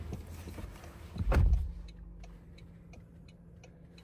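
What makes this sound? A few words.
car door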